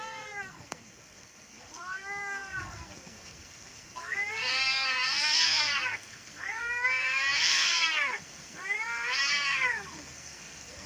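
Cats yowling at each other in a fight standoff: about six long, drawn-out yowls, each rising and then falling in pitch. The calls are loudest in the middle.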